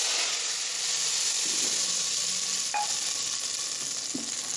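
Hot tadka oil poured into a pot of haleem hits with a sudden loud sizzle, then settles into a steady hiss as it is stirred in with a wooden spoon. One sharp knock comes about three seconds in.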